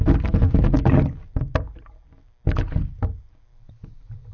Hose gurgle short
Water draining out of a long garden hose made these funny gurgles when putting an ear up to the hose. Could possibly be used for gastrointestinal distress :0